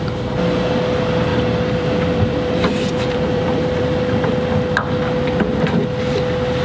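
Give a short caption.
A steady mechanical hum with a constant mid-pitched tone running under it, and a few faint light taps and clicks.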